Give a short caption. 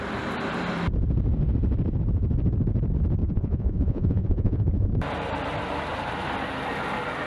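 Truck engine idling steadily, with voices in the background.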